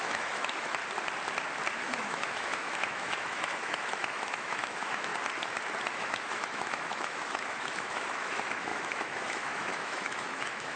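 Large audience applauding: dense, steady clapping that dies away near the end.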